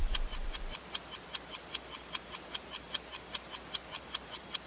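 Clock ticking fast and evenly, about five ticks a second, while a low rumble dies away during the first second.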